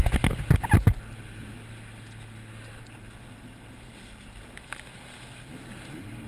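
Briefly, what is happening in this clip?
Sea-Doo personal watercraft engine revving up and down as it runs over waves, with water rushing past the hull.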